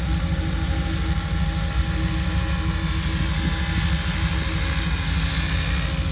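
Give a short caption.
Electric RC helicopter (Synergy E5) in flight: a steady high whine from its motor and rotor over a low rumble.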